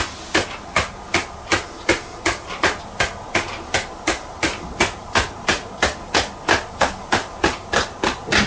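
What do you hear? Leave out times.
Fingertips tapping rapidly on the scalp in a self-massage.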